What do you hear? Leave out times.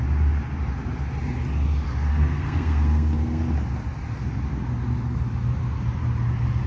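Several cars driving past one after another, with a low engine rumble throughout.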